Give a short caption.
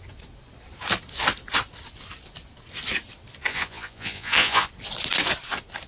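Hands squeezing, kneading and stretching glossy slime, giving bunches of sharp sticky pops and clicks with short quiet gaps between.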